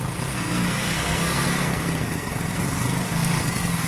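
Irbis VJ 250 motorcycle's single-cylinder engine running at low speed as the bike rides up close, its note wavering slightly in pitch.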